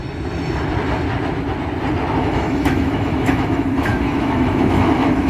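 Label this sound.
freight train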